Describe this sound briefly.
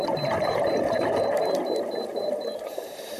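Scuba regulator breathing heard underwater: short hisses of inhalation through the demand valve, alternating with long, gurgling rushes of exhaled bubbles, in a slow repeating cycle.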